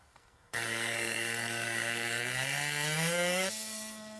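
RC model airplane motor and propeller at high power, starting abruptly about a second in and rising steadily in pitch. It cuts off sharply near the end and gives way to a quieter, steady motor note.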